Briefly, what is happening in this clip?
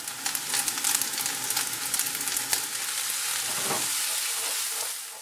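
Soybeans and chirimen jako (dried baby sardines) sizzling in sesame oil in a frying pan, with many sharp crackles and pops as they are stirred with a plastic spatula.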